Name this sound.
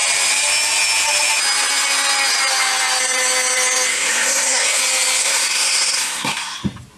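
rotary tool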